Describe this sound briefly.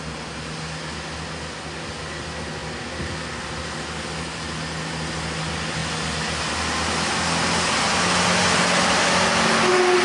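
A GWR Class 165/166 Networker Turbo diesel multiple unit approaches and passes.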